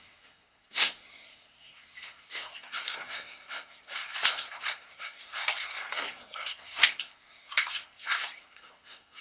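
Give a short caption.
Water splashing and sloshing in a small plastic tub as a dog moves about in it, in short irregular bursts with brief pauses.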